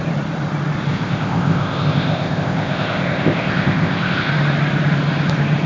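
Distant Boeing 737 business jet's CFM56 turbofan engines running as the jet rolls down the runway: a steady low rumble under a broad roar that grows slightly louder.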